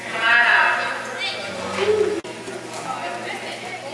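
Indistinct voices of people talking in a large, echoing indoor arena, with a momentary break in the sound about two and a half seconds in.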